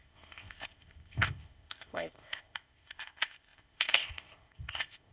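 Irregular small clicks and taps of hands handling a green plastic coin magic gadget with a coin inside it, as it is turned around and worked.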